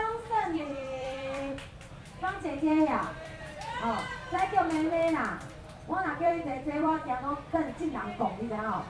Recreation party, Moderator was speaking erotic words, Zoom H4n